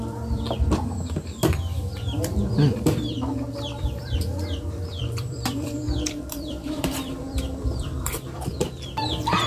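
Backyard chickens clucking and small birds chirping in quick repeated falling notes, with a few sharp clicks of a spoon against a plate and a steel bowl, the loudest about one and a half and two and a half seconds in.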